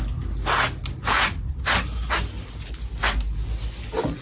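A series of short brushing strokes, about seven of them, spaced roughly half a second to a second apart: wood shavings being swept off a worktable by hand.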